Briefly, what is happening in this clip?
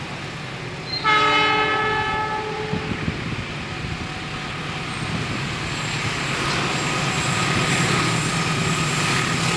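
Indonesian diesel freight train approaching on a curve: two long blasts of the locomotive's horn, a chord of several tones.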